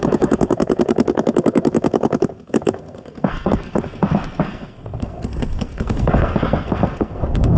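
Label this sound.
paintball gun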